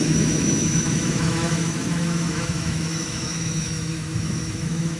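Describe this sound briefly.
HexaKong XL-6S heavy-lift hexacopter, its six 400 kV motors driving 14-inch props, flying overhead with a steady multi-rotor buzz and a thin high whine.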